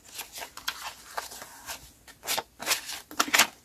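US paper banknotes being counted and flicked through by hand: a series of short, crisp papery rustles and snaps, the loudest near the end.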